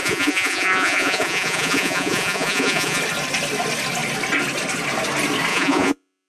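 Toilet flushing: water rushing and swirling steadily in the bowl, cut off suddenly near the end.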